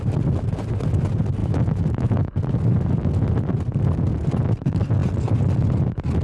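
Wind buffeting a microphone mounted on a racing sulky, over the rumble of the sulky's wheels and the hooves of trotting horses on the track. The sound cuts out for an instant nearly two and a half seconds in.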